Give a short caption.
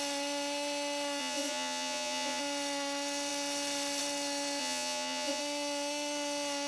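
HTP Pro Pulse 200 running pulsed MIG on aluminum with .035 in 4043 wire in synergic mode, holding one continuous bead. The arc's pulsing gives a steady, loud pitched buzz with a crackling hiss over it.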